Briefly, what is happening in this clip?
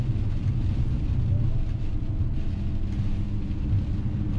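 Steady engine and road noise inside the cab of a Ram van driving on a wet road.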